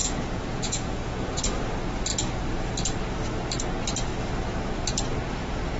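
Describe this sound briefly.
About ten faint, sharp clicks of a computer mouse button at irregular intervals, as editor tabs are closed one by one.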